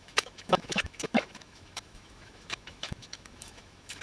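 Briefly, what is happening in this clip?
Rustling and short irregular clicks of plastic as a small cut piece of peel-and-stick subway tile sticker is handled and pressed onto the wall.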